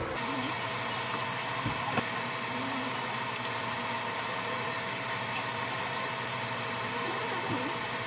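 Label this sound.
frying oil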